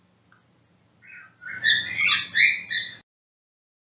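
Short high-pitched animal chirps in a quick run, starting a little over a second in and cutting off suddenly about two seconds later.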